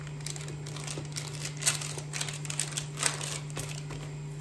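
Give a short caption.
Soft crackling and crinkling as fingers press out a risen, oiled yeast dough on parchment paper in a baking tray, with the dough's air bubbles popping under the fingers. A steady low hum runs underneath.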